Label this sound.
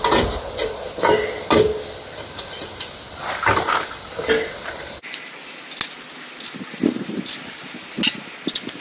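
metal parts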